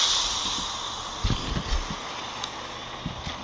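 A sharp hiss of air venting from a heavy truck's air system begins suddenly and fades away over about two seconds. A few dull thumps follow.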